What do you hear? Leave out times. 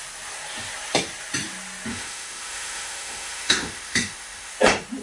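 A metal ladle clinks and scrapes in a wok of roselle leaves and fish frying with a faint sizzle.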